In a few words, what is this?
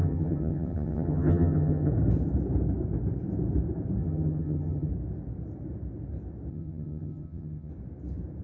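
thunder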